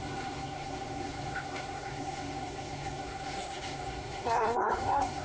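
A dog barks three times in quick succession near the end, over a steady low hum.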